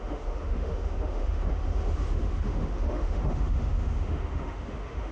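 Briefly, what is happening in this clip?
Wind buffeting the microphone on the open deck of a moving ferry.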